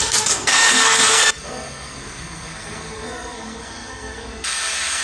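Electric arc welding: about a second and a half of the arc crackling and hissing, cutting off abruptly. This is followed by quieter workshop background, and a steady hiss starts near the end.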